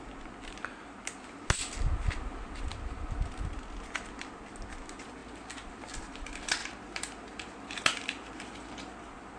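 Hands unpacking a carabiner from its paper tag and leaflet: scattered clicks and paper crinkling. About two seconds in there is one sharp knock, followed by low rumbling handling noise.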